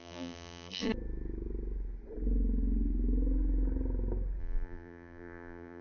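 A short laugh, then a low, rapidly pulsing rumble with a wavering pitch that lasts about three seconds and fades out.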